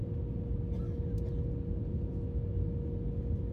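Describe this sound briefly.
Airliner cabin noise in flight: a steady rumble of engines and airflow, with a constant mid-pitched hum running through it.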